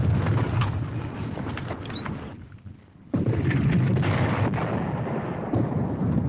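Battle sound: the deep rumble of mortar shells exploding, with scattered gunshots cracking over it. The din falls away briefly about two seconds in, then a fresh blast brings it back sharply about three seconds in.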